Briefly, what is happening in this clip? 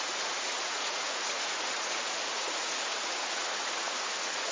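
Steady heavy rain falling, an even hiss.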